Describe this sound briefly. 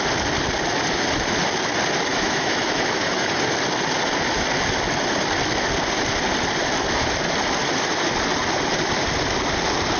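Small rain-swollen mountain stream rushing and splashing over rocks: a steady, unbroken rush of water.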